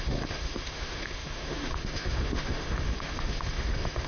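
Footsteps of hikers walking uphill on a dry dirt trail, with irregular footfalls and sharp ticks as they brush through dry scrub, over a low rumble from wind and movement on the body-worn camera.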